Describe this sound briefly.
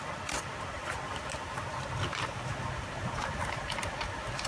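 Sparse, irregular light clicks and ticks of small parts being handled on a work mat.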